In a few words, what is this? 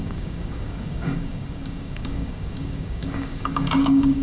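computer keyboard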